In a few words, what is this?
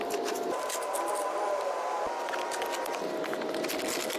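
hand tools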